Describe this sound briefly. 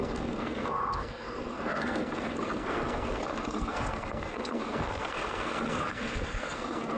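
YT Jeffsy mountain bike rolling fast downhill over dry, hard gravel: a steady rush of tyre and wind noise on the camera microphone, with the bike rattling and knocking over bumps.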